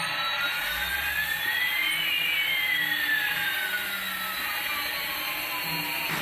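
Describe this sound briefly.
Toy coaxial RC helicopter's small electric rotor motors whirring in flight.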